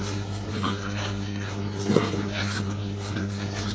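Shar Pei puppies play-fighting, giving a string of short yelps and whines, the loudest about two seconds in.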